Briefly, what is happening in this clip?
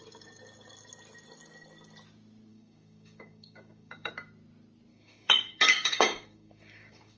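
Liquid extract poured from a glass measuring jug into a narrow-necked amber glass bottle.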